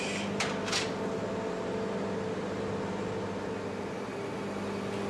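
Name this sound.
ship machinery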